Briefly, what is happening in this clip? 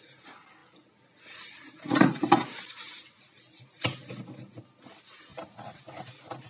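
Pieces of wood being handled on a wooden drill-press table: wood rubbing and scraping against wood, with scattered light knocks.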